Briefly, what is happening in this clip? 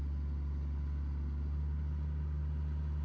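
Sumitomo S430 high-reach demolition excavator's Mitsubishi diesel engine running steadily, a deep even drone, while the hydraulics raise the long demolition boom.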